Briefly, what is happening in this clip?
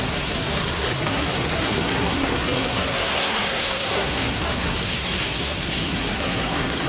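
A model rocket's motor burning, heard from a camera riding on the rocket.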